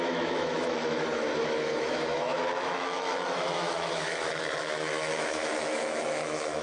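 Four speedway motorcycles' single-cylinder 500 cc methanol engines at full throttle as they leave the start and race into the first bend, several engine notes running together. The notes change pitch sharply as they launch and keep rising and falling.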